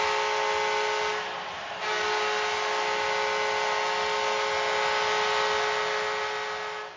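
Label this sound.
arena horn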